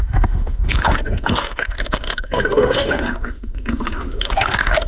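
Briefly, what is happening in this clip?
Water splashing and sloshing in irregular surges, over a steady low rumble.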